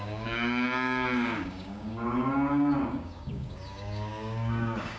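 A cow mooing: three long, low moos in a row, each rising and falling in pitch, with short breaks between them.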